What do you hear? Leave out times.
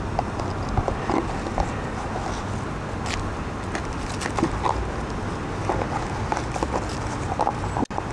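Irregular light taps and clicks of rough collie puppies mouthing and pushing an empty plastic cream pot about on grass.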